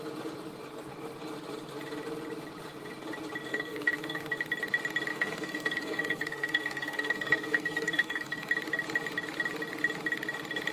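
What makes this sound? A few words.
milling machine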